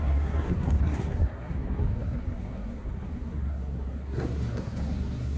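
Low, steady rumble of a distant aircraft overhead. A faint steady hum joins it about four seconds in.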